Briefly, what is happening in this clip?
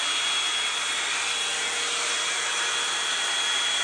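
Hot Tools Pro One Step Blowout hot-air brush running steadily on heat: an even rush of fan and air with a thin, steady high whine on top.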